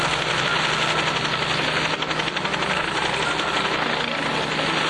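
Bell 47-type light helicopter hovering low, its piston engine and rotor running steadily with a fast, even chop.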